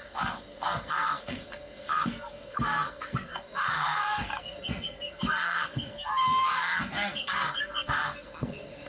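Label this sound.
goose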